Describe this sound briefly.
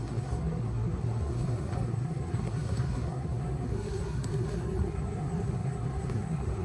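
Steady low rumble of an airliner's engines at ground idle, heard inside the passenger cabin, with a steady hum running through it.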